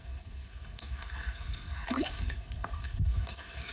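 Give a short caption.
Water sloshing and dripping in small splashes.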